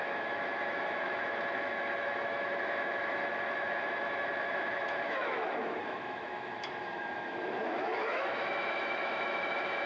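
Polamco Tarnow TUJ-50M engine lathe running under power, its headstock gearing and spindle giving a steady whine of several tones. About five seconds in, the whine slides down in pitch and then climbs back up, settling at a higher pitch than before.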